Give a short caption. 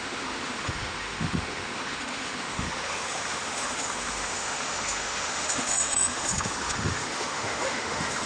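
Small rocky stream running over stones.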